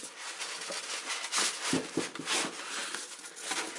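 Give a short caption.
Cardboard and paper packaging being handled: rustling, scraping and sliding as a cardboard box is opened and a boxed humidor is pulled out and unwrapped, with a few knocks.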